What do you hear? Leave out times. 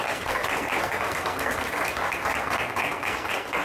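Audience applause: a dense, fast patter of many hands clapping.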